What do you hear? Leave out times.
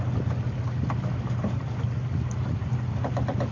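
Off-road 4x4 engine running steadily under the rumble and hiss of driving over rough ground, with a few knocks and rattles.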